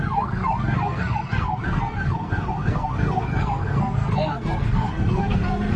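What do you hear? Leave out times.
Ambulance siren in a fast yelp.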